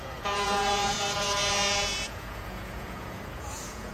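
Semi truck's air horn sounding one long blast of about two seconds, followed by the low rumble of the truck passing.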